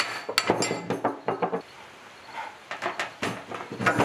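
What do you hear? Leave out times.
Irregular metal clanking and knocking as steel tools strike a generator's rusty shaft, pulley hub and rotor during disassembly, in two clusters of sharp clanks.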